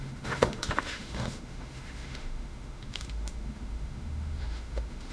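Handling noise from a plastic snack wrapper and a paper sheet: a cluster of sharp crinkles and crackles with one loud snap between half a second and one and a half seconds in, then a few faint ticks.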